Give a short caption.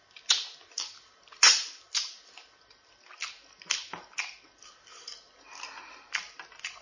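Close-miked eating sounds of fufu and black soup eaten by hand: wet mouth smacks, finger-licking clicks and chewing.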